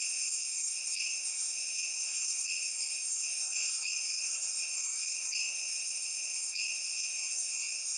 Afternoon recording of a upland forest in the Peruvian Amazon. Of note are lots of Adenomeera rain frogs, a tinamou, etc.
Check out my work on IG @ musingsofjoe